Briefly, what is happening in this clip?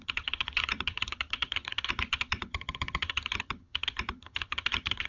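Fast, continuous typing on a custom 60% mechanical keyboard: an XD60/64 board in an aluminium case, fitted with Gazzew Boba U4T tactile switches and lubed, band-aid-modded stabilizers. Keystrokes come in a dense, steady run, broken by a few short pauses.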